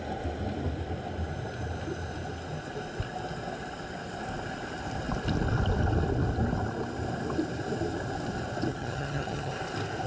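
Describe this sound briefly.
Underwater sound picked up through a camera's waterproof housing on a scuba dive.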